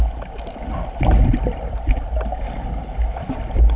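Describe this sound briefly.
Muffled underwater thumps and knocks of a hand digging and fanning the sandy bottom, heard through a GoPro's waterproof housing, over a steady hum.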